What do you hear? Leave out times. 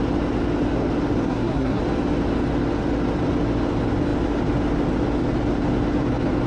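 Business jet turbofan engines running.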